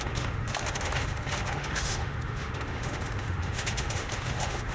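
Rustling and crackling of artificial flocked greenery sprigs as they are handled and pushed into the arrangement, in short irregular bursts over a steady low background hum.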